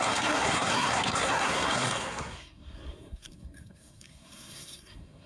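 Shallow stream rippling over stones, a steady rush of water close to the microphone that cuts off about two and a half seconds in, leaving only faint rustles and clicks.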